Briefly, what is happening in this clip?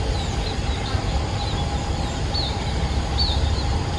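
Scaly-breasted munias calling.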